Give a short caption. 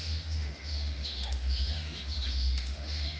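Many small birds chirping, with quick short calls following one another, over a steady low rumble.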